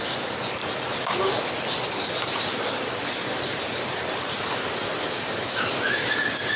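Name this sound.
birds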